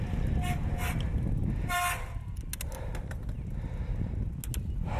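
Front bicycle disc brake held on while riding, squealing in short high chirps, the loudest about one and a half seconds in, then dying away. The squeal is fading because the treated rotor and pads are heating up under hard braking. Underneath runs a steady low rumble of tyres and wind, and a few sharp ticks come in the second half.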